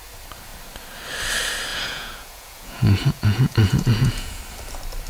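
A breath out through the nose, then, about three seconds in, a quick run of taps and knocks from typing on a computer keyboard, the loudest part.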